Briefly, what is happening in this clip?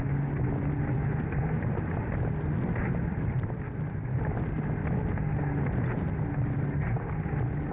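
Jet ski engine running steadily at cruising speed, mixed with rushing water, wind on the microphone and irregular short knocks of the hull over the chop.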